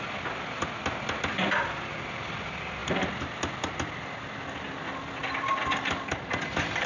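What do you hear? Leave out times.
Metal parts of a Kubota L2201 tractor's front axle hub clinking and knocking as they are handled and taken apart to get at the ball bearing and oil seal: short sharp clicks coming in irregular clusters, over a steady background hum.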